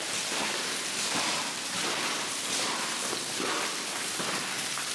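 Steady, rain-like hiss of water running and dripping inside a disused railway tunnel.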